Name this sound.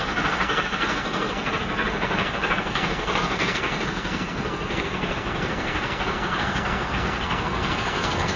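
steam locomotive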